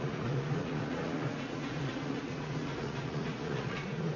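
Tram bogie's electric traction motors driving its wheels on a display stand: a loud, steady whir with a low hum.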